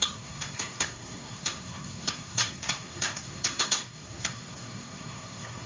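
Metal spatulas clacking and scraping on a Mongolian barbecue flat-top griddle, irregular sharp clacks several times a second at times, over the steady sizzle of chicken and vegetables frying.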